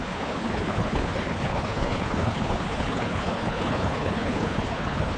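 Waterfall in heavy monsoon flow pouring down a rock face into a rocky stream: a steady, even rush of water.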